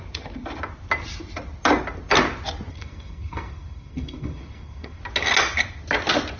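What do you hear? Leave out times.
Clicks, knocks and short metal rattles of a three-jaw lathe chuck being unscrewed from the Logan 10" lathe's threaded spindle nose and lifted off.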